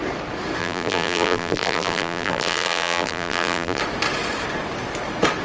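Small metal binding-post parts (nuts, washer, lug and screw) with plastic insulators being set down from a hand onto a tabletop: a run of light clicks and clinks, loudest about halfway through, and a single click near the end.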